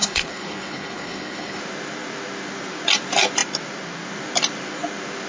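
Computer mouse and keyboard clicks over a steady low hiss: a couple of clicks near the start, a quick run of clicks about three seconds in, and a single click near the end.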